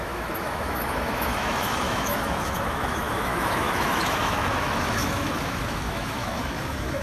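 Street traffic noise, with a passing vehicle swelling to its loudest about halfway through and then fading.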